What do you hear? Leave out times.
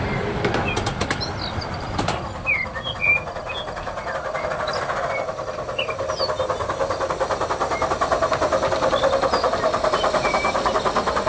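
Small-scale model trains running on the layout's track.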